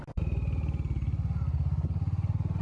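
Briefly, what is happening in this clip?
Royal Enfield Hunter 350's single-cylinder engine running as the motorcycle is ridden, a steady low pulsing beat.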